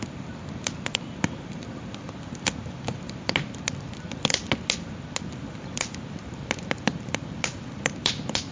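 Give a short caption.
Open fire crackling.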